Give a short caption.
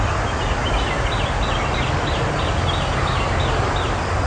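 Outdoor ambience: a steady low rumble and hiss.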